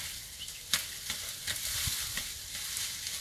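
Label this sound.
rustling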